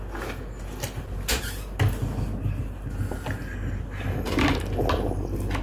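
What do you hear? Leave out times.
Handling noise: scattered light clicks and knocks as small plastic toy figures and the paper poster are moved about, over a steady low hum.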